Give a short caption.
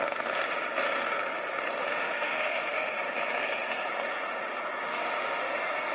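A 13-story building collapsing in a demolition implosion.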